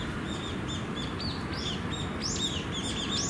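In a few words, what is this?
bird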